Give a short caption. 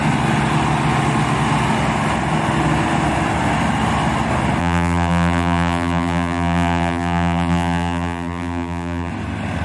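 Ford tractor's diesel engine running hard and steady, straining to pull a heavily loaded sugarcane trolley through soft ground.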